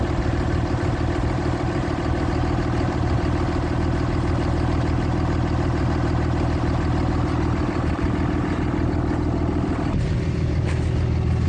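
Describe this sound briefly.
Turbo Cummins diesel engine of a Dodge Ram 3500 pickup idling steadily.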